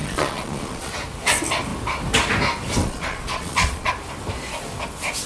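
A small poodle gives a run of short, soft whimpers and pants while being held and jostled. Rustling and soft knocks from the handling of its fur and body are heard along with it.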